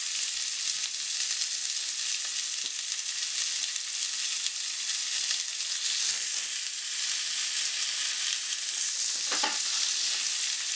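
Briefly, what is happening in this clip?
Sliced onions sizzling as they stir-fry in a nonstick frying pan, stirred with wooden chopsticks, with a steady frying hiss and a few sharp knocks against the pan.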